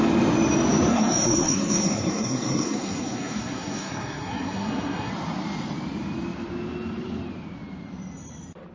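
Automated side-loader garbage truck driving away, its diesel engine fading steadily into the distance.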